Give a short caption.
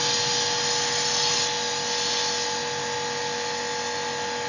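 Kärcher HD 5/15 C pressure washer running under load, its electric motor and pump giving a steady whine, while the lance sprays water at high pressure with a constant hiss. This is the machine's test run after a pump repair.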